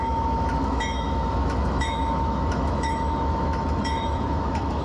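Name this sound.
locomotive bell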